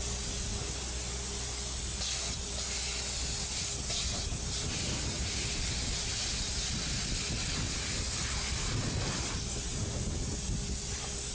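Spray polyurethane foam gun hissing steadily as it sprays foam onto a roof parapet wall, over a steady low hum.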